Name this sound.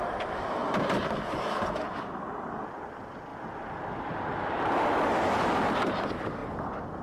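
car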